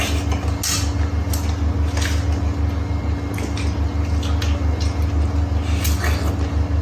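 Scattered crisp clicks and crunches of watermelon slices being picked off a ceramic plate and bitten, the sharpest about a second in, over a steady low hum.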